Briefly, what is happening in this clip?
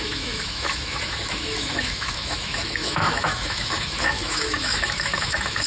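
Silicone whisk stirring melted butter fast in a stainless steel saucepan, the wires scraping and tapping against the pan over a steady sizzle.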